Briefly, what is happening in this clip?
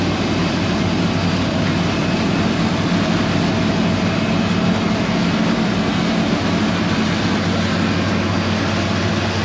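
Steady engine drone heard from inside a vehicle cab.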